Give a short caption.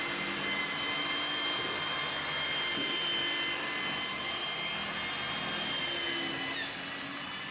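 Handheld electric polisher running with a steady whine while its round pad buffs a glass pane to remove stains and scratches.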